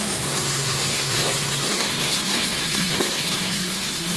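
Ginger-garlic paste sizzling in hot sesame oil in a large metal pot as it is stirred with a wooden spatula: a dense, steady hiss of frying.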